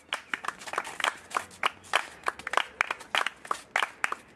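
A small group clapping their hands together in a steady beat, several sharp claps a second.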